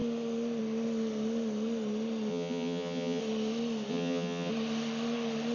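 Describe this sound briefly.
Dodge Ram pickup's 5.9-litre Cummins diesel running at full throttle under the load of a pulling sled, its pitch high and steady.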